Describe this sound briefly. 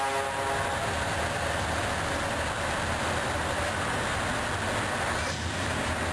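Scania R560 V8 truck engine running loud and steady, heard from inside the cab in a concrete tunnel.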